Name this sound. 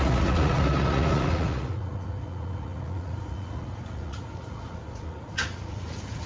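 street traffic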